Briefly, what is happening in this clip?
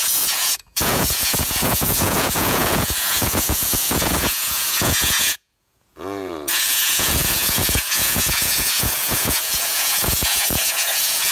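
Aerosol can spraying through its straw nozzle onto a moped's exposed variator and drive belt: loud hissing in long bursts with a few short breaks between them.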